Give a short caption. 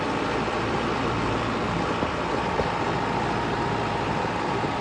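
Tractor's diesel engine running steadily while the tractor drives along, heard close up from the driver's seat.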